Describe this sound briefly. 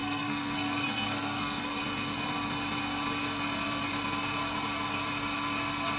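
CNC wood lathe running steadily while turning a large wooden disk: a constant machine drone with several steady whining tones over it.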